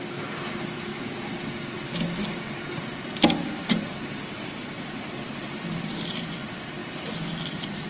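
Forklift engine idling steadily, with two sharp knocks about half a second apart near the middle.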